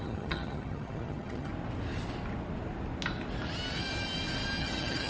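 A few small plastic clicks from the buttons of a Lego Mindstorms EV3 brick. About three seconds in, the Lego Technic car's EV3 electric motors start with a steady high whine as the car drives off.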